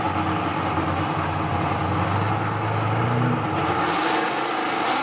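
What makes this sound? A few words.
race car engine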